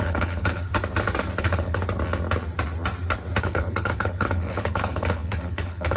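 Rapid, irregular crackling bangs from a tuned car's exhaust, typical of pops and bangs or anti-lag/two-step on the rev limiter, over a steady low engine rumble.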